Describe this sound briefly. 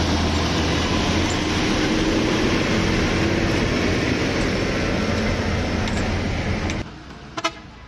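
Diesel cargo truck driving past close by on a gravel road.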